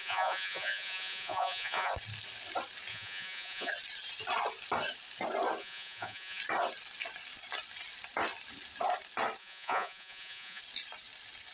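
Sliced onions and garlic sizzling in oil in a metal kadai, with a spoon scraping and knocking against the pan as they are stirred. The scrapes come at irregular intervals, and the sharpest knock comes about one and a half seconds in.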